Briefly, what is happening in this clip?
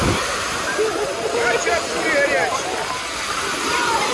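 Small waves breaking and washing up on a sandy beach, a steady surf noise, with the voices of many beachgoers talking around it.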